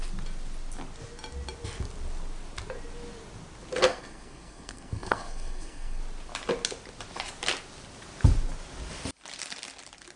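A spatula scoops buttercream and knocks against a glass bowl, making a few sharp clicks, with the loudest knock near the end. A plastic piping bag crinkles as it is filled.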